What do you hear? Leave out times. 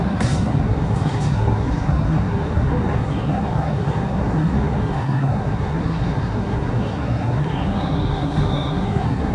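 Outdoor ambience.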